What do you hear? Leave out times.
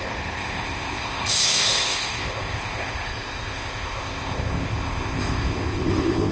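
Stockholm metro train running, with three short bursts of compressed-air hiss over its rumble.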